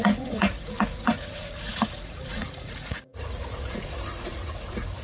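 Knife chopping into a wild tuber on a board: four sharp strokes in quick succession, then a single fainter one, then only low background noise.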